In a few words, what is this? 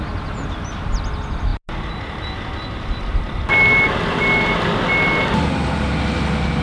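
reversing alarm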